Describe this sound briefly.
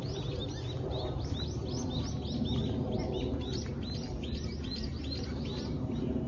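Small birds chirping, many quick down-sweeping chirps overlapping through most of the stretch, over a steady low background rumble.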